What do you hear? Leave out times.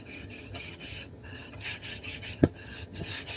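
Sandpaper rubbed by hand along the edges of a small wooden box.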